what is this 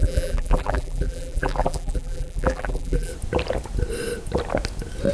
Me drinking a glass of water
glass-of-water, drink, liquid, drinking, water